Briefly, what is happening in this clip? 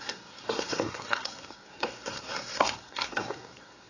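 A spoon stirring meat and spices through soup in a stone-coated cooking pot.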